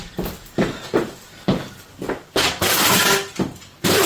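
A small folding step ladder being carried in and set down, its frame and steps knocking and rattling: a string of short knocks with a longer clatter about three seconds in and another near the end.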